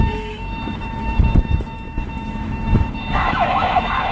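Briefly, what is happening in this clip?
Inside a moving vehicle on the way to an emergency call: low road and engine rumble with several jolts, under a steady high tone that holds unchanged.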